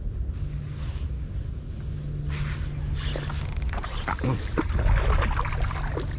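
A hooked fish splashing and thrashing at the water's surface as it is reeled in on a spinning rod, with the reel clicking. It starts about two seconds in, after a low rumble of wind on the microphone.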